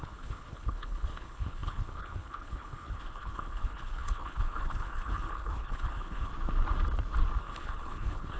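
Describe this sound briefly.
Mountain bike riding over a dirt track.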